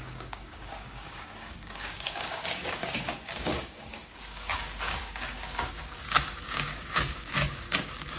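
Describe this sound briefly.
Red cabbage being pulled apart and cut with a knife on a plastic chopping board: leaves crinkling and tearing, with a run of sharp knife cuts.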